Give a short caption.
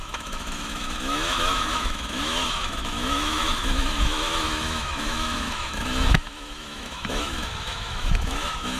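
Dirt bike engine under way, revving up and down as the rider accelerates and shifts, its pitch climbing in repeated rising sweeps.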